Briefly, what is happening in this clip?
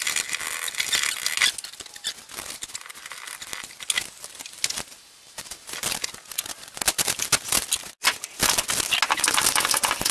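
Loose cassette tape ribbon crinkling and rustling as it is handled and packed into a clear plastic bowl mold, with plastic containers clicking against one another.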